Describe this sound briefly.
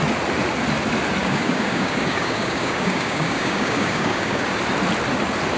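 Shallow stream flowing steadily over stones, a continuous rush of water, with a few short high chirps over it.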